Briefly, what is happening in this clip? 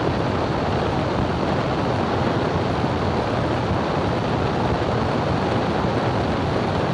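Small propeller plane in cruise: a steady, unbroken rush of airflow and engine noise.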